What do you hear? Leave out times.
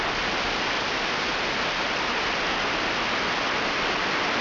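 A steady rushing hiss at an even, loud level, unchanged throughout.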